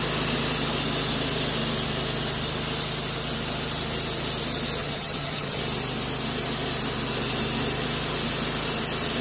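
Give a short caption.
Cook's 51-inch Super Wide thin-kerf band sawmill running and sawing steadily through a large box elder burl, its band blade cutting with a constant high-pitched whine over the machine's running drive.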